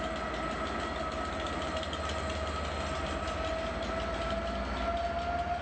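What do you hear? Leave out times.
Class 67 diesel locomotive, with its two-stroke V12 engine, pulling a train away past the platform.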